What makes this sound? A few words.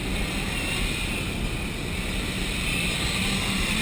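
quadcopter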